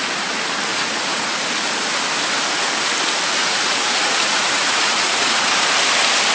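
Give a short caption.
Water from a plaza fountain's small jets splashing into its stone basin, a steady rushing splash.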